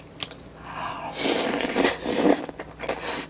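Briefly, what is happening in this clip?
Close-miked eating: crunchy bites and chewing in irregular bursts with short sharp crackles between them.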